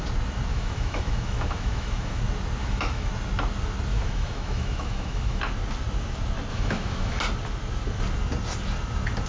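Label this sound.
plastic parts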